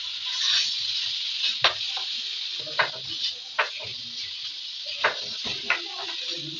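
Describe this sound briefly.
Marinated beef sizzling in a hot frying pan as it is stirred, a steady hiss broken by scattered sharp pops and clicks.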